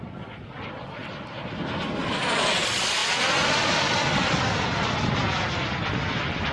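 Turbine engine of a radio-controlled model jet flying past at high speed. Its jet noise builds to a peak about three seconds in, then slowly fades as it moves away.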